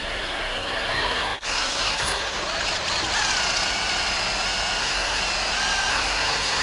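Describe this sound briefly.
Cordless drill spinning a counterbore cutter through a soft plastic fork guard, boring a large hole.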